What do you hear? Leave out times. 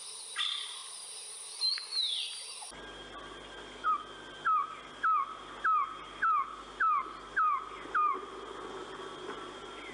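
Philippine trogon calling, with a steady high insect drone in the background.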